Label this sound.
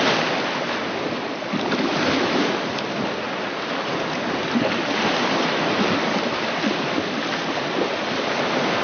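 ocean waves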